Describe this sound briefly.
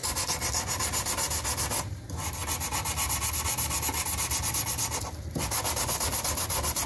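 Sandpaper on a hand sanding block rubbing along the edge of a cedar board.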